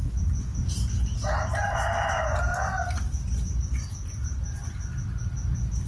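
A rooster crowing once, a single call of about a second and a half starting about one and a half seconds in.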